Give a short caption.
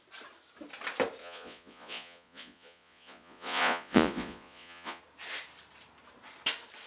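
Weights and boards being taken off a glued-up panel on a workbench: metal paint cans and wooden blocks knocked and set down.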